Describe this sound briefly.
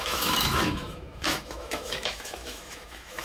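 Scattered clicks, light knocks and rustling from handling the launcher's metal parts, loose bolts and paper packing on a table.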